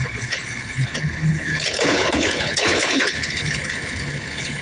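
Garbage truck's automated side-loading arm lowering an emptied wheeled trash cart, with about a second of plastic-and-metal clattering roughly two seconds in, over the steady hum of the truck's engine and hydraulics.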